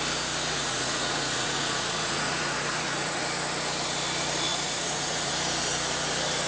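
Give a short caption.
Wood-Mizer LT40 hydraulic band sawmill running under load: its engine drones steadily while the band blade saws through a large pecan log, cutting a 2-inch slab.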